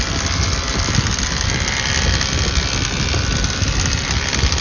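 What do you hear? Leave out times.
Wood planing machine running under load, its cutterhead shaving a plank as the board feeds through, a steady dense cutting noise with chips thrown out.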